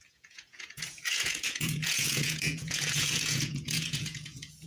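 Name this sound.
plastic toys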